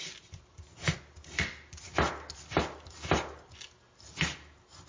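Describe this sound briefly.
A kitchen knife chopping a tomato on a plastic cutting board.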